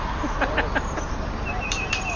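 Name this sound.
bird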